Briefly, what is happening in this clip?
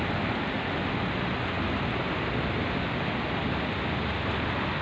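Wind blowing steadily through trees and leafy foliage: a continuous rustling hiss.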